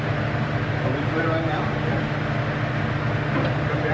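Electric hydraulic pump motor of a two-post vehicle lift running with a steady hum as the lift raises.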